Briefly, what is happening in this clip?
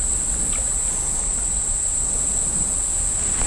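Insects droning steadily on one high-pitched note.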